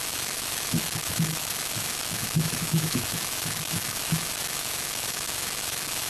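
Computer keyboard being typed on, heard as a scatter of soft, muffled low thuds that bunch together about two seconds in, over a steady hiss.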